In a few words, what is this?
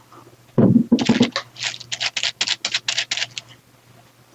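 stencil dabbing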